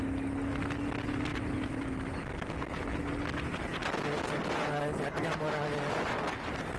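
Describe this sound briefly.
Bajaj Pulsar 220F's single-cylinder engine and wind rush heard from the rider's seat while riding at road speed, with a steady engine hum.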